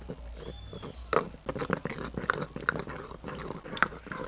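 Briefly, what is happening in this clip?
Marble pestle grinding and stirring wet blue glitter in a marble mortar.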